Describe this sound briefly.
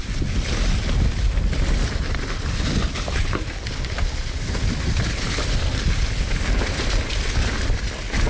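Wind buffeting the microphone of a chest-mounted camera on a descending mountain bike, a heavy rumble, over the hiss of tyres rolling through dry fallen leaves on a dirt trail, with scattered clicks and rattles from the bike.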